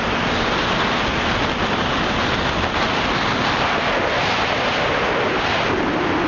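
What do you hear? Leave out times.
Wind rush and motor noise picked up by the onboard camera of a flying FPV drone.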